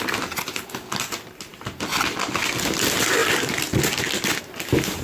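Clear plastic wrapping crinkling and rustling around a cardboard doll box as hands grip and rub over it. It grows louder about three seconds in, with a single knock near four seconds.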